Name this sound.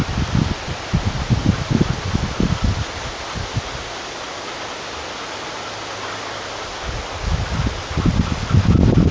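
wind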